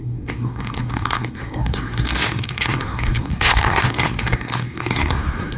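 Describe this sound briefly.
Foil trading-card pack wrapper crinkling in the hands and being torn open by hand.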